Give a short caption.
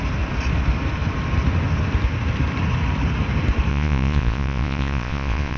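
Steady rolling rumble of an HO-scale model train's wheels running on the track, carried into a camera riding on a flatcar directly behind the Santa Fe diesel locomotive.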